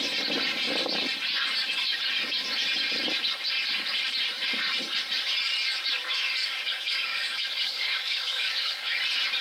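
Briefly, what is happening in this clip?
Great egret rookery.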